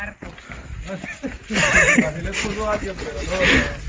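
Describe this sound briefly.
Indistinct, low chatter of a group of hikers.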